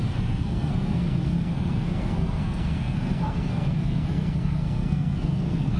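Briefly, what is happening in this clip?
Dense rush-hour road traffic, mostly motorcycles and scooters with some cars, crossing a railway level crossing. The engines run together in a loud, continuous mass without any single standout event.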